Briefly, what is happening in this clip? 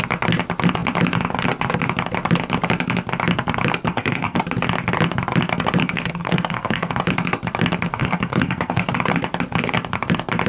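Continuous fast typing on a compact mechanical keyboard: a dense, unbroken stream of keystrokes with no pauses.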